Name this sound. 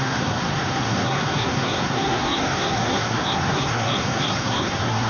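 insect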